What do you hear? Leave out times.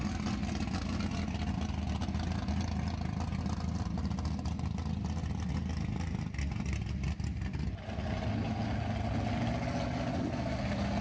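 Loud car engines running steadily at idle with a deep rumble.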